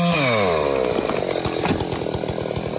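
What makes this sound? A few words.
chainsaw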